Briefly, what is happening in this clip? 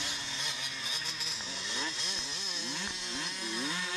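Pre-1990 motocross motorcycle engine racing on track, its pitch repeatedly climbing and dropping as the throttle is opened and closed through the corners and straights, heard from on board the bike.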